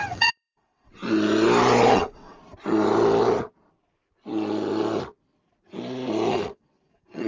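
A bear growling in five rough, loud calls, each about a second long, with short silences between. It follows the tail end of a rapid run of high chirps that stops about half a second in.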